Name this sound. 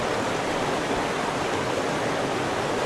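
stream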